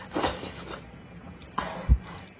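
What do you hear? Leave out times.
Close-up eating sounds of wide flat noodles in soup: chewing and biting, with frequent short, wet mouth clicks and smacks at an uneven pace.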